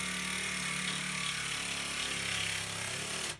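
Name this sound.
reciprocating saw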